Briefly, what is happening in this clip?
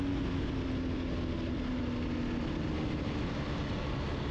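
BMW R1250GS boxer-twin engine through an SC-Project SC1-R GT exhaust, under way.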